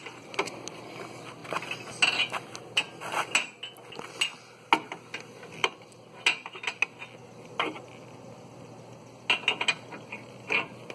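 Repeated irregular metallic clinks and knocks as a steel hitch pin is worked through the holes of a truck's receiver hitch and ball-mount shank.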